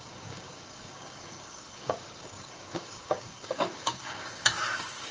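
A paratha cooking on a hot tawa with a faint steady sizzle, joined from about two seconds in by a run of light, irregular clicks and taps from kitchen handling.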